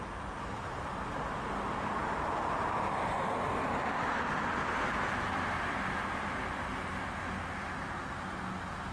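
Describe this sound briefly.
A road vehicle passes close by.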